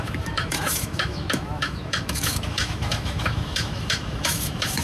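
Steel ladle stirring chicken curry in a steel serving tray, scraping and clinking against the metal in a run of sharp, irregular clicks over a steady low rumble.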